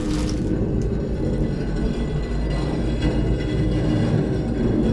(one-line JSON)
{"title": "quarry, metal shed, Marušići, Croatia - void voices - stony chambers of exploitation - metal shed", "date": "2015-07-22 19:05:00", "description": "dry leaves, with sharp flat carved stone in hand, touching the walls and objects inside - metal thing and plastic chair ...", "latitude": "45.41", "longitude": "13.74", "altitude": "267", "timezone": "Europe/Zagreb"}